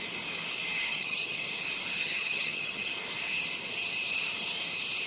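F-16C fighter's jet engine running with a steady high whine over a rush of noise.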